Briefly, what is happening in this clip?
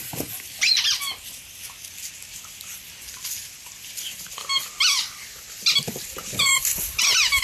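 A rubber squeaky toy squeaking in short, high squeaks as pitbull puppies chew and tug at it. The squeaks come scattered and irregular.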